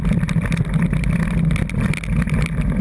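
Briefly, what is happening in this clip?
Mountain bike rolling fast down a rocky dirt trail: a steady loud rumble of tyres on dirt and stones with constant small rattles and knocks from the bike, mixed with wind buffeting the microphone.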